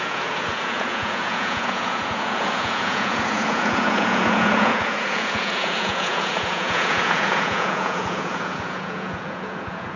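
Vehicle noise: a broad rushing sound that swells to its loudest about four and a half seconds in, drops off, then slowly fades, with faint low thumps underneath.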